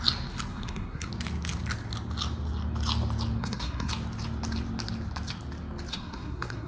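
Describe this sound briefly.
Himalayan marmot nibbling and chewing sponge cake held in its front paws.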